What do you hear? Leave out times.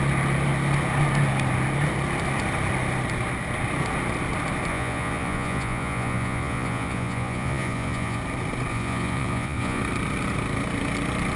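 ATV (four-wheeler) engine running while being ridden, its pitch rising and falling with the throttle.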